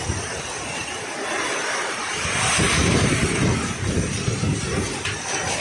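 Heavy typhoon rain pouring down, with wind gusting on the microphone in an uneven low rumble. It swells about halfway through.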